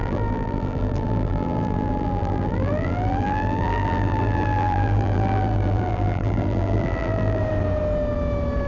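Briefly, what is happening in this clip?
Fire engine running with its siren.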